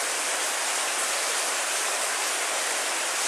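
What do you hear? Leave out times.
Heavy rain falling steadily on leafy trees and foliage, an even hiss that does not change, with no thunder.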